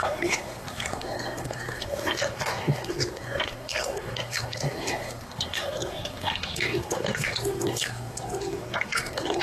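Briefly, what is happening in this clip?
Close-miked chewing and wet mouth sounds of rice and fish curry, eaten by hand, with soft squelching of fingers mixing rice into the curry.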